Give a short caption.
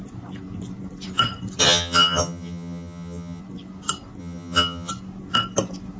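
Metal spoon and fork clinking and tapping against plates and dishes: a dozen or so short clicks, some ringing briefly.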